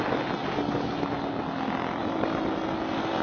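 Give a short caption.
Motorcycle engine heard from on board while riding, its pitch climbing again and again as it accelerates and dropping back as it eases off or changes gear.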